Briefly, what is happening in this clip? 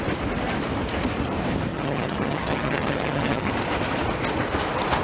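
Narrow-gauge passenger train running along the track, heard from the carriage: a steady rumble of wheels on rails with faint scattered clicks, and wind on the microphone.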